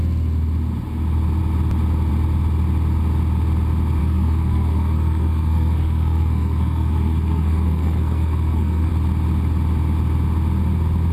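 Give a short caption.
Cessna 172's engine and propeller droning steadily in flight, heard inside the cabin.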